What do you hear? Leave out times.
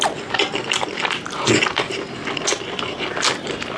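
Close-miked eating sounds: a person chewing and smacking on mouthfuls of spicy fish curry with rice, a steady run of small wet clicks with several louder bites and chews spread through.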